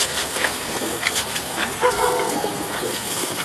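Outdoor background noise with a short animal call about one and a half seconds in.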